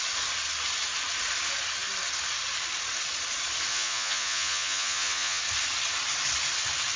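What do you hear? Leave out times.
Chicken pieces and ground spices frying in hot oil in a nonstick pan, a steady sizzle, while a spatula stirs them through.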